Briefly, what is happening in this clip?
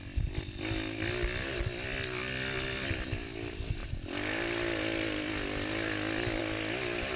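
Honda CRF230 dirt bike's single-cylinder four-stroke engine being ridden hard, revving up and dropping back again and again as the throttle is worked. Short clattering knocks from the bike over rough ground run through it.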